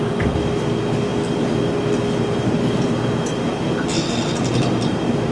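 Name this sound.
room noise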